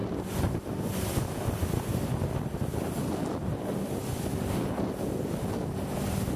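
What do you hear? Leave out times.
Wind buffeting the microphone, with water rushing and splashing past the hull of a motorboat.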